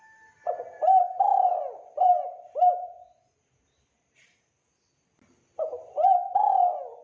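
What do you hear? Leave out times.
Spotted dove cooing: four phrases of several low coo notes each.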